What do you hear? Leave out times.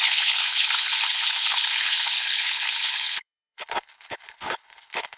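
Whole chicken frying in hot oil in a wok, a steady sizzle.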